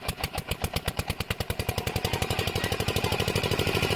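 An 8 hp diesel water-pump-set engine that has just fired, running with a chugging exhaust beat. The beats quicken and grow louder as the engine picks up speed, settling into a fast, even chug.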